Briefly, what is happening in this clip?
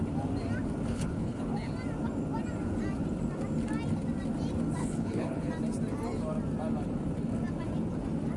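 Steady engine, road and wind noise heard from inside a moving vehicle.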